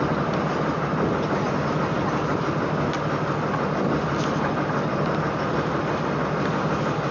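Fishing boat's engine running steadily under the net hauling, with a low hum, wind and sea noise, and a couple of faint knocks partway through.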